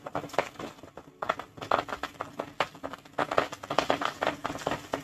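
Curry leaves, shallots and garlic frying in hot coconut oil, crackling and spluttering with irregular quick pops.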